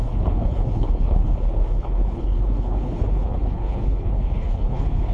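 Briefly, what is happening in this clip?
Bera Super DT 200 motorcycle engine running at low speed, a steady low rumble mixed with wind buffeting on the rider's camera microphone.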